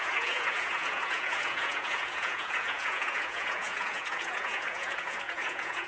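Audience applause: many people clapping steadily, easing off slightly toward the end.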